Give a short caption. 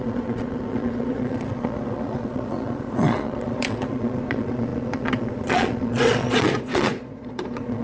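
Plastic body panels of a Honda Grom being pushed and clipped back into place: scattered sharp clicks and knocks.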